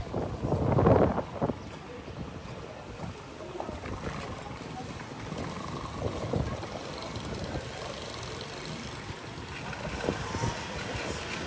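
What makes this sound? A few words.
wind noise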